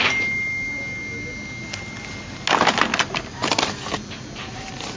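Cardboard makeup palette boxes clicking and knocking as they are handled and shuffled on a store shelf, in two quick clusters. Before that comes a single high ding-like tone that fades away over about two seconds.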